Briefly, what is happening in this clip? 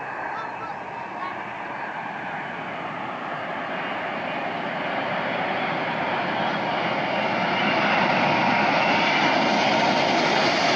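Airbus A380 on final approach with its landing gear down.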